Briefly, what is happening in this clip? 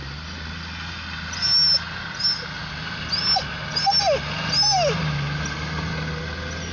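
A dog whining and yipping in many short, high cries, some sliding downward, through most of the clip. Underneath runs the steady low drone of a Suzuki Samurai's engine.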